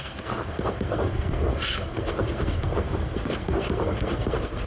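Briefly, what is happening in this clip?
Pen writing on paper: faint scratching strokes of handwritten letters, with a few sharper scratches among them.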